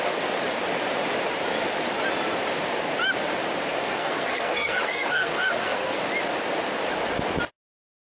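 Whitewater rapid rushing steadily. A few short, high calls rise over it about three seconds in and again around five seconds in. Two sharp knocks come just before the sound cuts off abruptly near the end.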